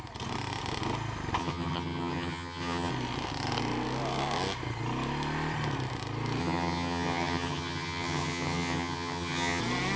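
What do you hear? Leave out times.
Four-stroke engine of a Honda FourTrax ATV running under throttle from the rider's seat, its pitch rising and falling repeatedly as the throttle is opened and eased on the rough trail, with a few knocks and rattles.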